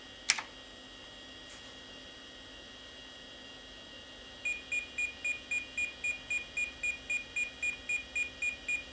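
A single click about half a second in, then from about five seconds in the PC's internal speaker beeps over and over, about three short high-pitched beeps a second, as the Landmark System Speed Test runs on the 386 machine.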